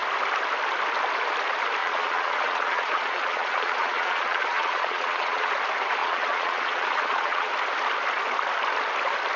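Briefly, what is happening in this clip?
A small rocky stream running and splashing over low ledges, a steady even rush of water.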